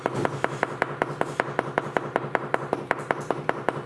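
Rapid, fairly regular clicking, about four clicks a second, over a low steady hum; the clicking stops near the end.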